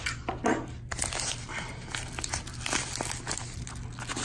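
Yellow padded bubble mailer crinkling and crackling in irregular bursts as it is handled.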